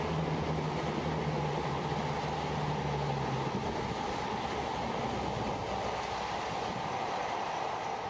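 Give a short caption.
A CrossCountry diesel passenger train passing beneath the bridge at speed.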